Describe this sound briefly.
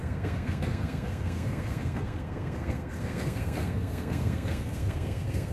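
Norfolk Southern freight train rolling past: the cars' wheels clicking steadily over the rails above a continuous low rumble.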